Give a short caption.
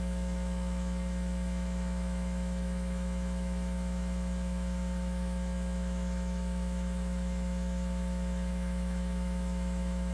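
Steady electrical mains hum: a set of constant tones, with no crowd noise or other sound over it.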